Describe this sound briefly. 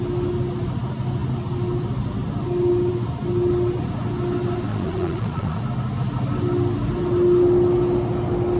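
Paper machine dryer section running: a loud, steady mechanical drone with a low hum. Over it a mid-pitched tone cuts in and out.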